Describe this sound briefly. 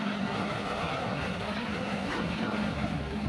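Heavy diesel engines running steadily, a dump truck idling close by with an excavator working nearby, with a few brief knocks.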